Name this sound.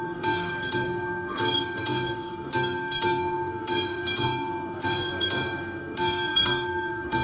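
crossing bell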